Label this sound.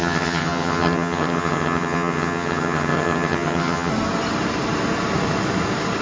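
garbage truck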